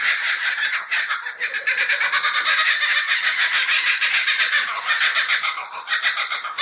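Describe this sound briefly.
Kookaburra's laughing call.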